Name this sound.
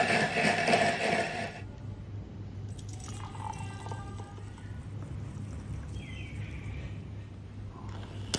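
blender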